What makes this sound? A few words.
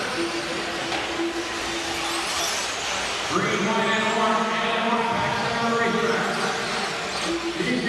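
PA announcer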